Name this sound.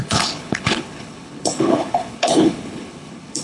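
mouse and keyboard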